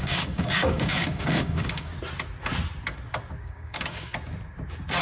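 Hand ratchet clicking in short strokes as a tail-light mounting bolt is driven in against the rubber gasket, squashing it down so the bolt can bite. The clicks come in quick bunches in the first second or so, then fewer and further apart.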